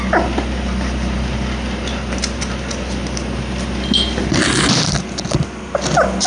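Doberman puppies whimpering briefly, once at the start and again near the end. About four and a half seconds in there is a short burst of clicks and scuffling over a low steady hum.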